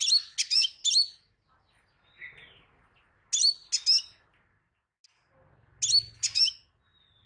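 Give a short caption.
Crimson sunbird (sepah raja) calling.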